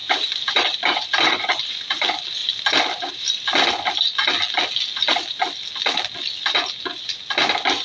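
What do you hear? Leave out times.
A spatula scraping and tapping a pan while ginger is sautéed with mustard and cumin seeds, giving a fast, irregular run of small clicks and scrapes.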